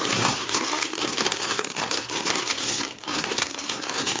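Plastic bag of dry fusilli crinkling steadily as the pasta is tipped out into a pot of boiling water, with a brief lull about three seconds in.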